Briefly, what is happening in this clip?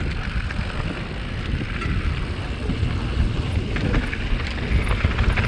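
Mountain bike rolling fast down a rough gravel trail: wind buffeting the helmet camera's microphone, tyres crunching over loose stones and the bike rattling with many small knocks.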